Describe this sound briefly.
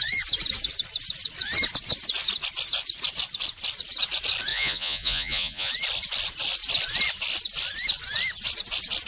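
Bird-lure (pikat) audio of small birds chirping without a break: a dense run of quick, high rising chirps.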